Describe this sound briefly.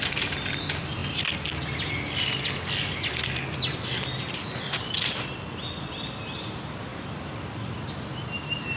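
Small birds chirping again and again, short calls with quick downward sweeps, over a steady outdoor background noise.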